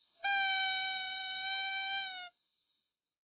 Squeaky Toy, high pitched, squeze, squeak, squeal, in, long-002
A rubber dog toy chicken being slowly squeazed to let out a long shrill squeal and lots of air escaping
dog, plastic, rubber, squark, squeak, toy